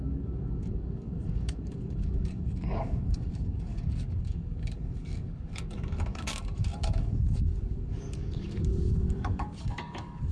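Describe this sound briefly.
Scattered metallic clinks and light rattles as a removed brake caliper and its pads are handled and hung from a zip tie, over a low steady rumble.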